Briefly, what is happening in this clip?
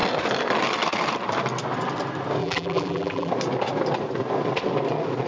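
Wheeled trash can loaded with leaves being rolled along a concrete sidewalk: a continuous rumble from the wheels, with a few sharp clacks spread through it.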